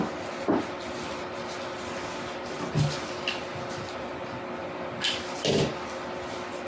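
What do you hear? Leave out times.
A handful of short, sharp snips and clicks from hand clippers cutting the stems of artificial flowers, spaced irregularly.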